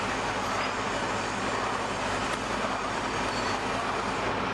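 Air compressor running steadily: an even hiss over a low hum.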